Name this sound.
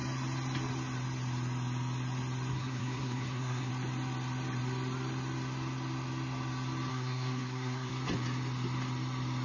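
excavator engine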